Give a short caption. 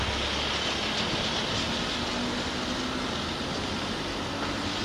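JNR 489 series electric train moving away along the track.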